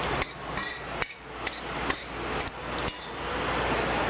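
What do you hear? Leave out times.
Beaten eggs sizzling in hot melted butter as they are poured into a non-stick frying pan.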